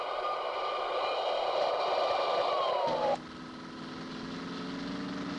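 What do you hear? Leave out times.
Motor engine running with a whining tone that slowly falls, dipping sharply just before it cuts off.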